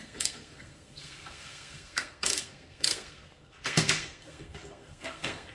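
A door knob latch being screwed into the edge of a wooden door and handled: a series of sharp metal clicks and knocks, the loudest about four seconds in.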